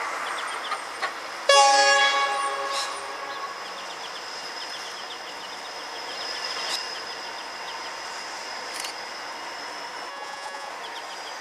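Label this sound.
train horn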